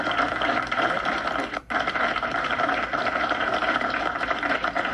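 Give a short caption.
A roomful of people applauding steadily.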